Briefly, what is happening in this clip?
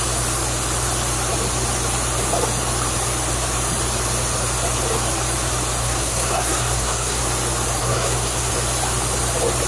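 Steady rush of water running into a fish tote from its return pipe, over a constant low hum of running equipment.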